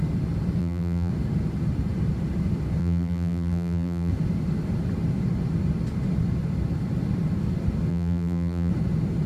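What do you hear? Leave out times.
Jet airliner cabin noise on final approach: the steady low rumble of the turbofan engines and airflow, heard from inside the cabin at a window seat.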